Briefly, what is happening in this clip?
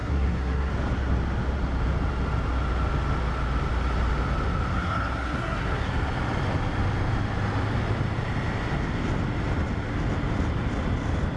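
Honda VFR800 V4 motorcycle engine running under way, recorded on the bike with a steady rush of wind and road noise. The engine note rises and falls with the throttle, climbing a couple of times.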